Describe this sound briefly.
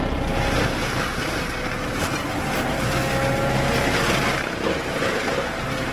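Cat 299D3 compact track loader's diesel running hard while its Fecon BlackHawk forestry mulcher head spins, a steady whine drifting slightly in pitch, with surges of grinding as the mulcher's teeth chew through brush and small trees.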